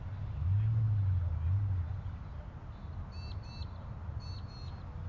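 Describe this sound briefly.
Outdoor ambience.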